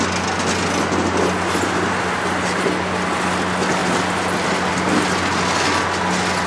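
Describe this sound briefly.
Passenger train of stainless-steel cars rolling past: a steady rumble of steel wheels on the rails, with a few clicks over the rail joints and a steady low hum underneath.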